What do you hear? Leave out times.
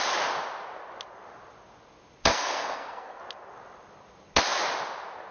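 Armi Galesi .32 ACP blowback pocket pistol firing Prvi Partizan 71-grain FMJ rounds.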